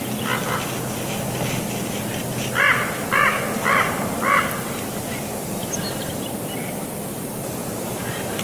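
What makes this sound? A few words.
bird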